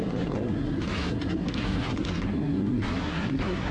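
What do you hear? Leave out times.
Wind rushing and buffeting over the onboard camera's microphone on a sport motorcycle at speed, with the engine's steady running faintly underneath.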